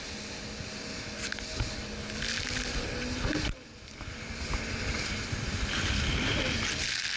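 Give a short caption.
Personal watercraft engine running steadily with water rushing along the hull.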